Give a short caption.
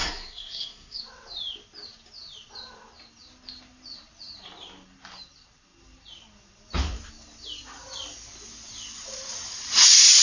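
Aluminium pressure cooker whistling.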